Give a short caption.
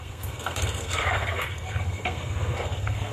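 Rose-ringed parakeet's beak and feet tapping and scratching on a wooden stool as it moves about: scattered light taps over a low steady rumble.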